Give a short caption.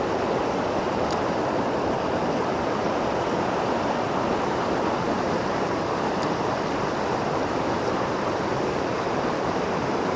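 Fast mountain stream rushing over rocks and small cascades: a steady, even rush of water.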